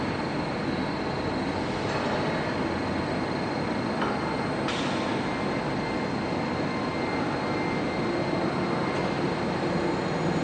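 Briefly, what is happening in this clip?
Large horizontal lathe running, its big four-jaw faceplate turning slowly: a steady mechanical noise with faint high whining tones and a few light ticks.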